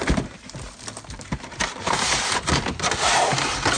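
Handling of a cardboard collection box and its plastic tray: several light knocks and taps, with rustling from about two seconds in to near the end.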